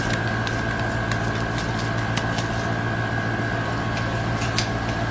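Steady hum of a running appliance, with a constant low tone and a thin high whine over it, and faint scattered light ticks.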